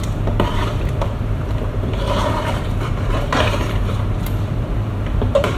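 Metal spoon stirring a pot of goat stew, with several short scrapes and clinks against the pot, over a steady low hum.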